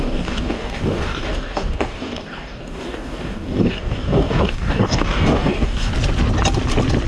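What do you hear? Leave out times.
Mountain bike riding fast down a dirt berm trail.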